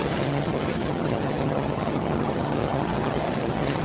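Sea surf breaking and washing over rocks just below, a steady rush of water, with wind buffeting the microphone.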